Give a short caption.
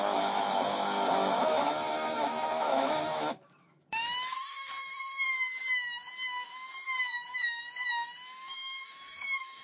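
Power tools working a pine disc in turns. First an angle grinder fitted with a sanding pad runs with a steady whine. After a short pause a loud rough grinding stretch follows.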